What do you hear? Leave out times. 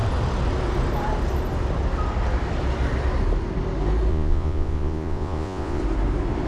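Steady low rumble of road and traffic noise heard while riding.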